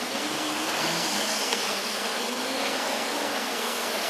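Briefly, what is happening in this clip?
Steady construction-site and city traffic din.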